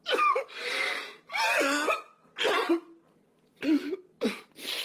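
A man sobbing and crying out in short, broken cries with a brief pause a little after halfway.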